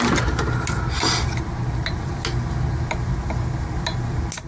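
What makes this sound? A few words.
fly-tying handling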